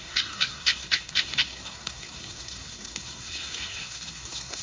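Guineafowl calling: a rapid run of short, harsh calls, about four a second, that stops about one and a half seconds in, leaving steady background noise.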